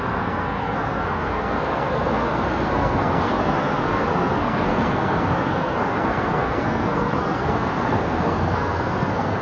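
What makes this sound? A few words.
ambient noise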